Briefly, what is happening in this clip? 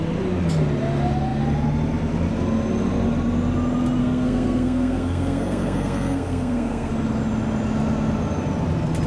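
Alexander Dennis Enviro400 Hybrid bus pulling away and accelerating, heard from inside.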